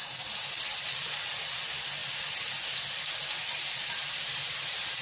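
Grated carrot frying in a pan: a steady soft sizzle with a few faint crackles.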